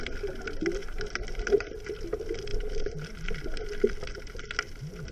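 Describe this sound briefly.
Muffled, uneven water noise recorded underwater through a camera's waterproof housing, over a steady high hiss.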